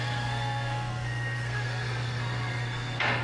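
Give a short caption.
Whine of a Blade mSR micro helicopter's small electric motors, thin high tones wavering gently in pitch as it hovers, over a steady low hum.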